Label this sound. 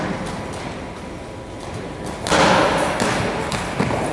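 goalball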